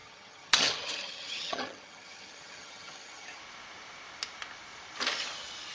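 DVD drive tray motor running twice: a sharp click and about a second of mechanical whirring, then a few seconds later a small click and another shorter run.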